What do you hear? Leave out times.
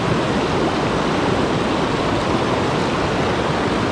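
Mountain stream running fast over rocks and small cascades: a steady rush of whitewater.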